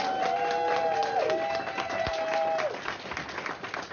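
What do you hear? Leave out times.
Audience applauding.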